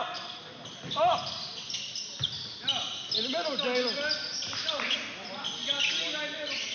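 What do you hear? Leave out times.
Basketball game in a gym: spectators and players talking and shouting over one another, with the ball bouncing on the court.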